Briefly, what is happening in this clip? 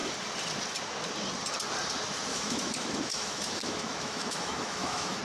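Steady wind noise on the microphone, with a scatter of short sharp clicks and knocks from the roped rescuers' harness gear and movement against each other.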